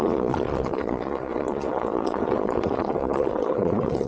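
Onewheel GT S-series electric board climbing a steep dirt trail: a steady hum from its hub motor under load, with the tyre crackling and clicking over dirt and small stones.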